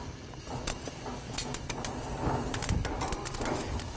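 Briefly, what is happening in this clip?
Metal barbecue tongs clicking and clacking against the grill grate as whole red bell peppers are set down to char. There are many short clicks.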